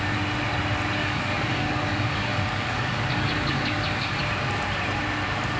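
Outdoor ambience: a steady low rumble like distant traffic. About three seconds in, a bird gives a short trill of roughly seven quick, high notes.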